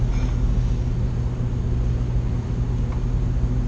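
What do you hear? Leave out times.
Steady low machinery hum with a constant droning tone.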